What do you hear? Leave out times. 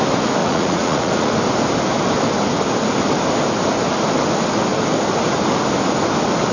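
Ryuzu Falls cascade, white water rushing over rocks.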